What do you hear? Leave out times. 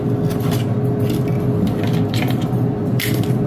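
Dry eggshells being picked off a stainless-steel sink edge and dropped into a woven basket.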